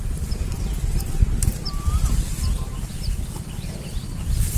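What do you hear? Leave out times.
Dairy cow grazing: grass being ripped and cropped.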